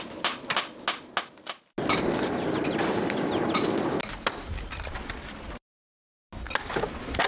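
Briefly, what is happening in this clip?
A string of short cut-together yard and forge sounds: a quick run of sharp knocks, a few axe blows into dry wood, short clucking calls from chickens, and lumps of charcoal clinking as a hand stirs them in the forge.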